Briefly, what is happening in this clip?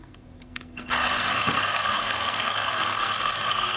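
A few light clicks as the wires are plugged into the battery box.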